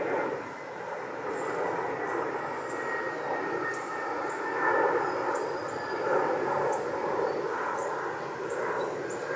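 Steady drone of distant engine noise, with short, high bird chips repeating about once a second.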